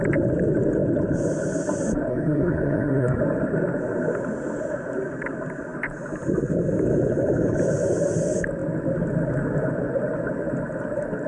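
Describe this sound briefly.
Scuba diver breathing through a regulator underwater.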